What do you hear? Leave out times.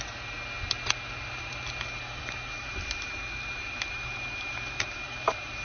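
Scattered faint clicks and taps as fingers and a pry tool work on an opened OnePlus 3T's internals.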